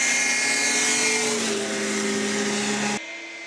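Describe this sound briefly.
Ski-Doo 500cc two-stroke snowmobile engine running hard: a high, steady howl that climbs, holds and falls back. Its loudness drops and jumps suddenly several times.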